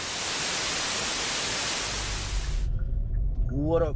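TV-static white-noise transition effect: a steady loud hiss that cuts off abruptly about three seconds in. A low car-cabin rumble comes up under it and is left after it.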